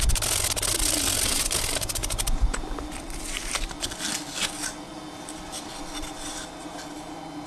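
Blue painter's tape being peeled off a plywood workpiece on a CNC router bed: a crackling rasp lasting about two and a half seconds, followed by a few sharp knocks as the board is handled and lifted off the bed.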